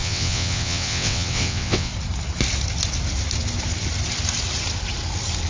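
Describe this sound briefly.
Rustling of leafy plants and loose soil as pulled arugula is shaken free of dirt, over a steady low rumble.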